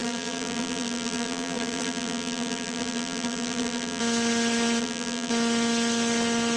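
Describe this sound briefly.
Motor and propeller of a model paramotor running at a constant speed, heard as a steady, even-pitched hum with a stack of overtones over faint wind.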